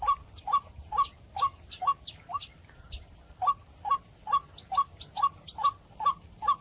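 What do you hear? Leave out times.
White-breasted waterhen calling.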